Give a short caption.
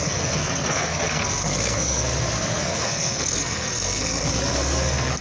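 Komatsu D85E-SS crawler bulldozer's diesel engine running steadily as the machine works, its pitch rising and falling several times as the load and throttle change.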